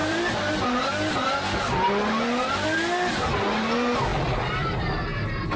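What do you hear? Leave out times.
Toyota GR86 D1GP drift car heard from inside the cockpit, its engine revving hard, the pitch climbing, holding and dropping again and again through the drift run. Tyres squeal and skid under it.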